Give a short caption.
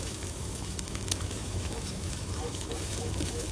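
Sirloin steaks sizzling faintly over a campfire, with the fire crackling and giving a few sharper pops.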